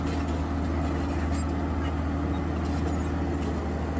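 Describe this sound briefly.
Caterpillar D8R crawler bulldozer's diesel engine running steadily under load as the dozer pushes earth with its blade, with a deep, even hum.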